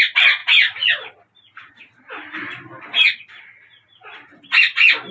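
Caged parakeets giving short, harsh squawks in quick runs: about four near the start, one a little after halfway, and two or three more near the end.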